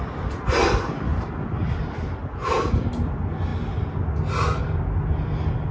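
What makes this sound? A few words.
breathing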